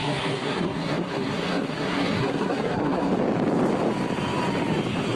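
California Screamin' steel roller coaster train launching and speeding along its track: loud wind buffeting the microphone over the rumble and rattle of the train.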